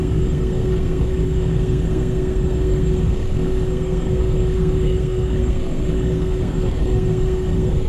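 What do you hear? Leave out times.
Airbus A319-100's jet engines heard from inside the passenger cabin during takeoff.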